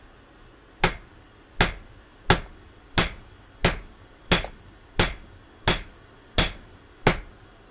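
Hand hammer striking a red-hot steel bar on an anvil while forging a tent peg: ten evenly spaced sharp blows, about three every two seconds, starting half a second in.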